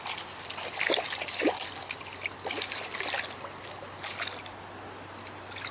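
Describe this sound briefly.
Water splashing and trickling in short, irregular bursts as a freshly landed trout is handled in the river.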